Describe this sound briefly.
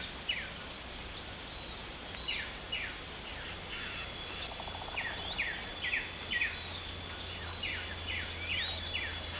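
Small birds chirping and calling over and over in short notes and quick rising or falling whistles, over a steady high insect buzz.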